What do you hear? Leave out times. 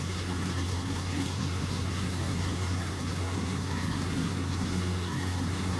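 International Harvester 1480 combine running while harvesting wheat: a steady diesel engine drone over the hum of its header and threshing machinery.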